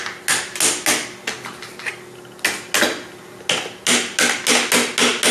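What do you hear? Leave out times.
Sharp clicking taps as a screwdriver works a caster housing cap back into place.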